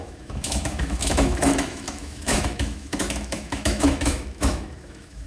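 A bicycle drivetrain turned by hand on a Wahoo Kickr Snap wheel-on trainer: a dozen or so sharp, irregular clicks and ratcheting from the chain, gears and freehub, over a low hum from the rear tyre spinning the trainer's roller and flywheel.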